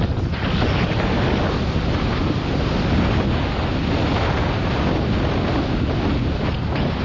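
Wind buffeting the microphone of a motorcycle riding at road speed: a loud, steady rush that covers the bike's running noise.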